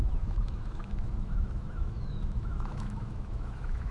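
Wind buffeting a body-mounted action-camera microphone: a loud, steady low rumble, with a few faint clicks.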